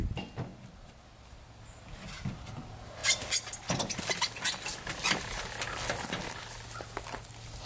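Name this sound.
loading ramp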